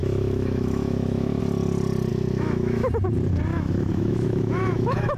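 Honda Tiger motorcycle's single-cylinder four-stroke engine running steadily under the rider, with no large revs or gear changes.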